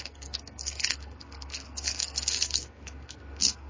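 Small plastic beads clicking and rattling against each other and a plastic compartment box in irregular bursts, loose beads spilled from a box opened upside down.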